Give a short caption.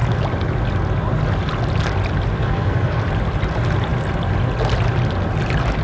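Steady low rumble of a ship's engine running over the water, with a faint steady hum above it, and small irregular splashes of water lapping.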